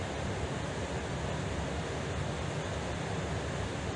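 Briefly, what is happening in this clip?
Steady hiss and rumble inside the cockpit of an Airbus A320ceo as it rolls along the runway and taxis off after landing.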